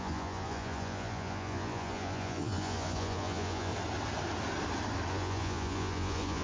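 Steady rush of fast, churning river water pouring out below a concrete spillway, with a low steady rumble underneath, growing slightly louder toward the end.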